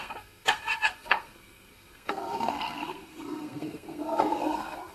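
Steel ladle in a large metal pan of thick rice kheer: a few short knocks against the pan, then a steady rough scraping and swishing as it stirs through the milk and rice.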